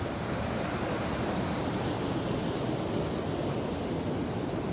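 Mountain stream rushing over rocks: a steady, even roar of running water.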